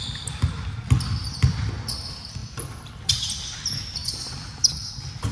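Basketballs thudding on a hardwood court at irregular moments, and sneakers squeaking in short high chirps on the floor, with the reverberation of a large gym hall.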